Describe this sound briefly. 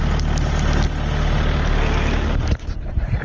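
Wind buffeting the microphone in blowing snow.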